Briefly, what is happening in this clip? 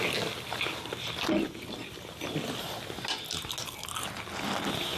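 Eating sounds picked up close to the microphone: irregular biting, crunching and chewing, with many small clicks throughout.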